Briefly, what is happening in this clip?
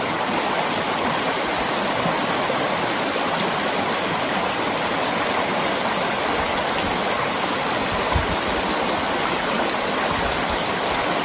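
Shallow river flowing over a cobble bed and around rocks in a small riffle: a steady rush of water.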